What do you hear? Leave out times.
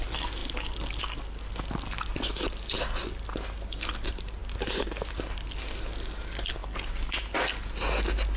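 Close-up eating sounds: a person biting, chewing and gnawing meat off braised pig tail, with irregular wet clicks throughout, over a low steady hum.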